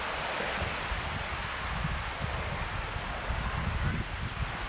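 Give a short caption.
Wind buffeting the microphone over the steady wash of small waves on a sandy shore, with a few brief knocks.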